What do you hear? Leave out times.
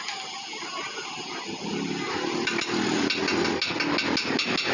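Stick (arc) welding on a broken steel truck rear axle housing: the arc crackles and sputters irregularly.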